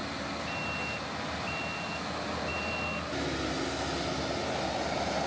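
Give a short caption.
Heavy land-clearing machine running steadily.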